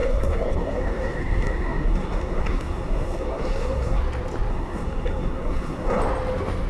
Schiltigheim, France - Vers le bâtiment B
Recorded by the children of Mermoz School in Strasbourg, using a parabolic reflector and Zoom H1 recorder, after the little tour of the schoolyard activities, they went back to building B, using doors and stairs.